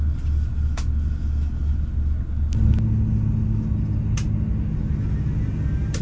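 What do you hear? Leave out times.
Coach bus on the move: a steady low engine and road rumble. It changes abruptly a few times, with a few faint light clicks.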